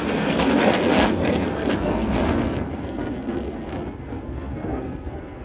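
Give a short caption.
Dassault Rafale fighter's twin Snecma M88 jet engines, loud and crackling as it flies overhead, with a sweeping, phasing whoosh as it passes.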